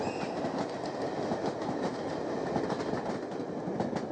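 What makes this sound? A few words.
steam locomotive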